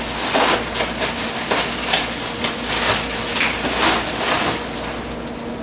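Items being gathered up off a kitchen countertop: a run of short knocks, clatters and rustles for about five seconds, thinning out near the end.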